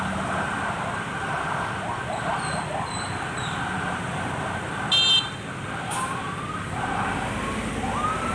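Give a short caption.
Sirens of an official's escort convoy.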